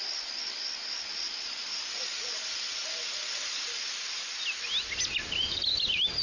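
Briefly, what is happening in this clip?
Night insects, crickets by their sound, trilling steadily in a high pulsing chirr.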